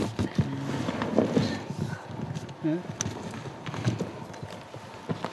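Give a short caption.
Footsteps and scuffs of boots on loose shale and dirt, with irregular small knocks of shifting stones.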